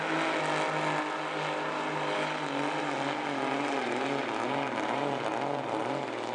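Big-rig diesel engine of a Peterbilt semi tractor under full load pulling a weight-transfer sled, running hard and steady, then wavering up and down in pitch through the second half of the pull. Near the end it drops off as the driver lets off at the end of a full pull.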